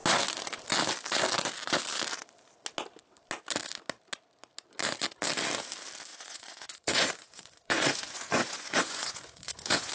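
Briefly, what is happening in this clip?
High-current electrical arcing from a copper rod fed by four 12 V lead-acid batteries in series (48 V), short-circuiting through a laptop.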